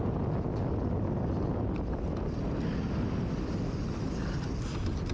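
Wind buffeting an action camera's microphone on a downhill mountain bike moving at speed, a steady low rumble, with the knobby tyres rolling over dry dirt and scattered short clicks and rattles from the bike.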